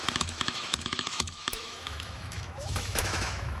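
Gunfire from combat footage: a quick run of sharp cracks through the first half, followed by a low rumble near the end.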